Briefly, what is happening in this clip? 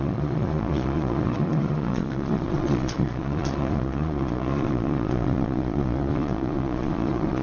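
Mitsubishi Fuso PA-MK25FJ medium bus's four-cylinder turbo diesel running steadily, heard from inside the bus: a constant low engine drone with road noise and scattered light clicks and rattles.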